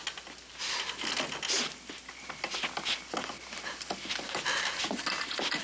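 Scattered rustling, shuffling and footsteps of people moving about a room, heard as an uneven string of short, sharp noises.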